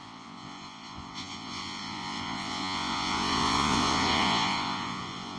Sound effects > Vehicles
Sound of a car passing by in wet, cool weather, with winter tires on the car. Recorded using a mobile phone microphone, Motorola Moto G73. Recording location: Hervanta, Finland. Recorded for a project assignment in a sound processing course.